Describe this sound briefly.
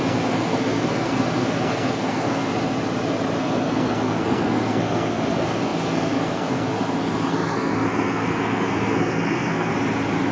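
Tractor-powered wheat thresher running steadily, driven by the Al-Ghazi tractor's diesel engine: a continuous mechanical drone with a steady low hum under dense hiss from the threshing drum.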